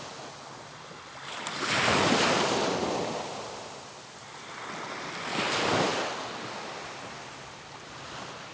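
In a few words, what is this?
ocean waves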